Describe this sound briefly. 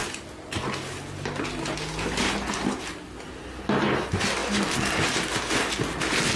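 Grey plastic mailing wrap being cut and torn open by hand, crinkling and rustling irregularly.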